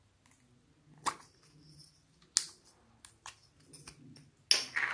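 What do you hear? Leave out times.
Soft, scattered clicks and squishes of slime being stretched and pressed by hand, along with a small plastic slime container being handled.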